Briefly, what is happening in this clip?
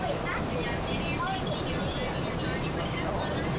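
Steady running noise inside a moving monorail car, with a low rumble.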